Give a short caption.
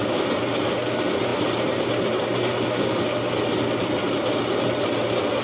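Baratza Encore conical-burr coffee grinder switched on and running steadily.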